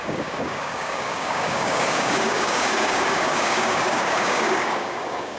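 TransPennine Express Class 185 diesel multiple unit passing close at speed: a rush of wheel and air noise that builds and holds steady as the carriages go by, then cuts off suddenly near the end.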